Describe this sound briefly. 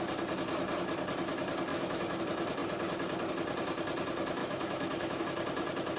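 Home embroidery machine stitching steadily at speed.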